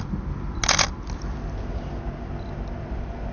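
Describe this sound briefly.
Camera shutter firing in rapid continuous-shooting bursts.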